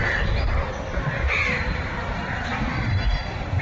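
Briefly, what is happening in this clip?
Crows cawing repeatedly, single caws and short runs of two or three, spaced irregularly, with dull low bumps in between.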